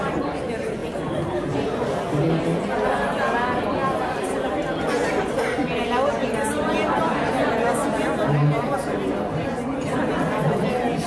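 Many people talking at once in a large room: a steady babble of overlapping conversations, with no single voice standing out.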